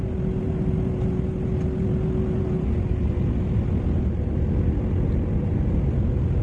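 Airliner cabin noise heard inside the cabin: a loud, steady engine and airflow rumble, with a steady hum that fades about two and a half seconds in.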